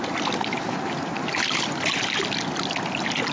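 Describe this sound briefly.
A Siberian husky's paws and muzzle splashing lightly in shallow river water.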